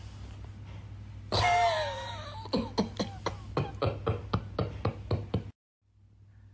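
A voice gives one loud cry that falls in pitch, followed by a run of about a dozen short, sharp vocal bursts at roughly four a second, which cut off suddenly.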